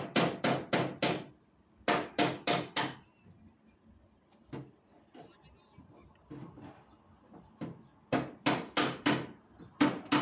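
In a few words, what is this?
hammer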